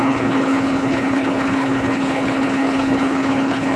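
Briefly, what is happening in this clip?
Milling machine spindle running with a steady hum.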